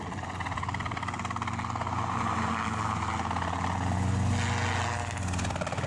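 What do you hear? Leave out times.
Robinson R22 helicopter flying low and manoeuvring close by.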